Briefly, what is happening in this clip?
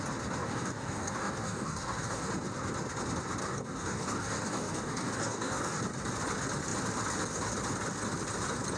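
John Deere 635 Flex header running, with a steady mechanical clatter and rasp from the reciprocating sickle knife and its drives.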